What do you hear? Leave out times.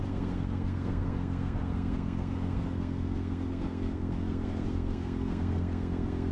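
Hawk 250's single-cylinder four-stroke motorcycle engine running at a steady speed, its note holding without revving up or down.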